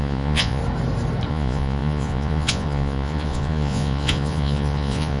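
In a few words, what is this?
pen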